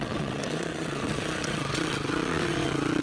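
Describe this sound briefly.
Enduro dirt-bike engines revving in quick throttle bursts, the pitch rising and falling rapidly as riders pick their way up a rocky trail.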